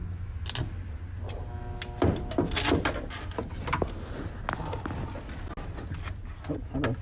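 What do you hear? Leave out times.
Stick (arc) welder laying short tack welds to close small holes in a sheet-steel floor-pan patch.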